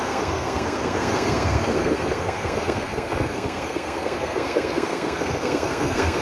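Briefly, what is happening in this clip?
Rough storm surf breaking and washing up the beach, with wind buffeting the microphone.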